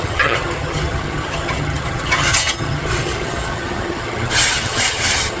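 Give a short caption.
Steel kitchenware being handled on a counter.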